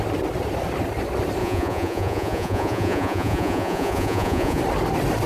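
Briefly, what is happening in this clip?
Steady outdoor street ambience: a low, even rumble with wind on the microphone and a few faint clicks.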